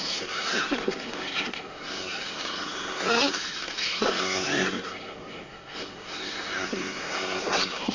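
RC scale monster truck's motor whining up and down in pitch as it is driven hard across dirt, with several sharp knocks as it lands jumps, a few of them close together near the end.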